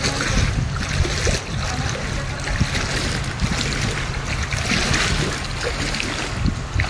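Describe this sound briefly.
Floodwater covering a street, a steady rush and slosh of water, with a low rumble of wind on the microphone.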